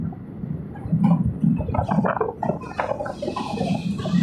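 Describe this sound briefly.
Passenger train running, heard from an open carriage door: an uneven, knocking clatter of the wheels and carriage.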